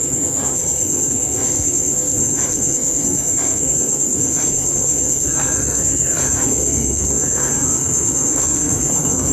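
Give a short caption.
Cricket chirping: a steady, high-pitched trill that pulses rapidly.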